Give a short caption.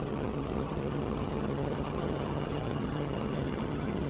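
Vareo Alstom Coradia LINT diesel multiple units passing close by on a steel railway bridge: a steady, loud rumble of engine and wheels on the rails.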